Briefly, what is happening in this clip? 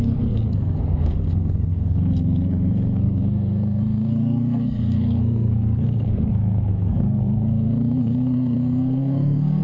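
Subaru WRX STI's turbocharged flat-four engine, heard from inside the cabin, revving up and dropping back over and over as the car is driven hard through an autocross course.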